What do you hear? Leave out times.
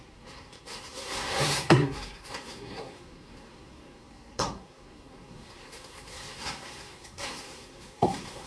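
Metal dishes and a steel cup clinking and knocking against a glass tank as it is cleaned out by hand.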